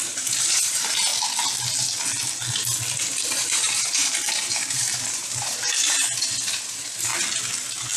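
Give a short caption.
Fish frying in oil on a dosa tawa, a faint steady sizzle with scattered small clicks and pops.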